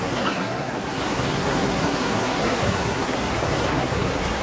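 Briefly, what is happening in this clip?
Ocean surf washing steadily onto a wide sandy beach, with wind on the microphone.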